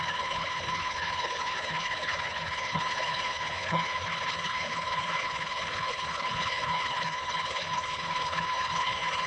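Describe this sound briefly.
Drill motor driving a cylinder hone in a Massey Ferguson 385 engine's cylinder liner: a steady high whine with a scraping hiss as the liner is polished.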